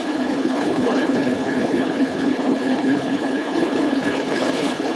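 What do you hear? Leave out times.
Steady running noise of a passenger train coach at speed, heard from inside: wheels rolling on the rails with a faint clickety-clack and a thin steady high tone running through it.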